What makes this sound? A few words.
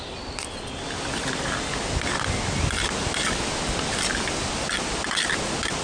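knife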